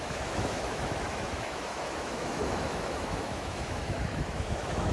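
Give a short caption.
Gentle ocean surf washing onto a sandy beach, with wind rumbling on the microphone.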